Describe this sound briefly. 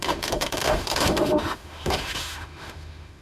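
Sheets of 12x12 scrapbook paper rustling and sliding as they are lifted, turned over and laid down on a cutting mat, in a few short bursts.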